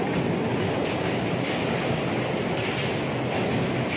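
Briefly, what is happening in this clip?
Electric bumper cars driving around the rink: a steady rumbling running noise.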